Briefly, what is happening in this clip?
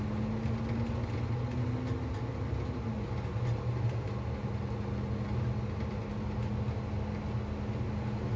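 Transit bus engine and driveline running while the bus is under way, heard from inside. A steady low drone sits under a whine that rises and drops back several times, holds a level pitch for a while.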